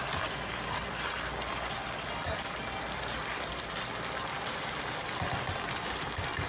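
Chicken strips sizzling and bubbling steadily in sauce in an electric skillet, the sauce cooking down, with a few sharp clicks of metal tongs against the pan.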